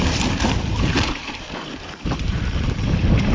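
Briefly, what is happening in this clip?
Mountain bike on Maxxis DHF tyres riding down a dirt trail: wind buffeting the camera microphone over the rumble of the tyres on the ground, with frequent knocks and rattles from the bike.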